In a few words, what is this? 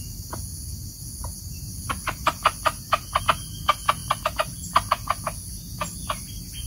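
rooster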